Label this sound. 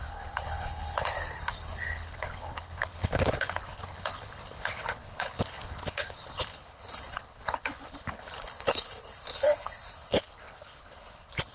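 eating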